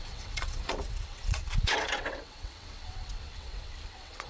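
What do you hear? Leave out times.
Knife blade scraping thin bamboo strips as they are drawn along its edge to shave them for weaving.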